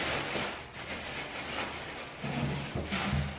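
Plastic shopping bag rustling and crinkling as a glass vase is pulled out of it, after a sharp thump at the very start.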